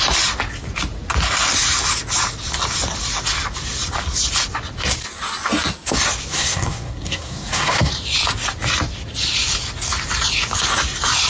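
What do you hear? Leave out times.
Paper sticker sheets being handled and sorted by hand: irregular rustling and sliding as sheets are picked up, shuffled through and laid onto stacks, with light taps and flicks as the paper edges meet.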